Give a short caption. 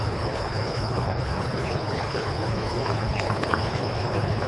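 Outdoor ambient field sound: a steady low rumble and hiss under a constant high-pitched whine.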